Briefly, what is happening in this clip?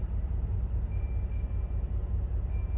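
Train running on the rails: a steady low rumble.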